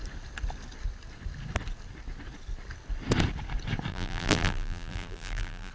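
Hooked bluefish thrashing and splashing at the water's surface. There is a loud splash right at the start and two more bursts about three and four and a half seconds in, over a steady rumble of wind on the microphone.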